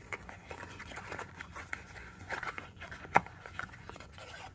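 Cardboard servo box being handled and opened and a servo with its wire lead pulled out of it: card rustling and scraping with many small clicks, and one sharper tap about three and a half seconds in.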